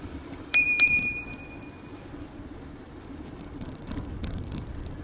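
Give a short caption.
Bicycle riding along paved city cycle lanes: steady tyre rumble with small rattles and clicks.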